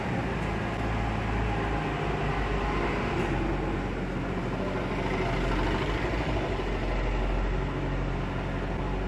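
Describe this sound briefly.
Jaguar XJ40 XJ6's straight-six engine running at low revs, a steady low drone, as the car is slowly reversed out of a parking bay.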